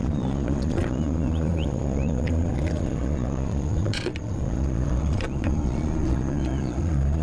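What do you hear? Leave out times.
A motor running steadily with a low hum, while a small bird chirps over and over and sharp clicks and knocks come now and then from fishing gear being handled in the boat.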